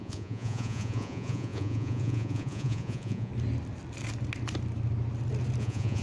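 Clear plastic packaging bag crinkling as it is handled, with a couple of sharp crinkles about four seconds in, over a steady low hum.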